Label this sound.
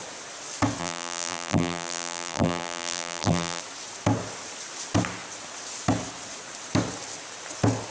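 drum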